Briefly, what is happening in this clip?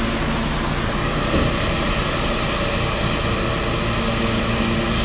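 New York City subway R train standing at the platform, its onboard equipment humming steadily over platform noise.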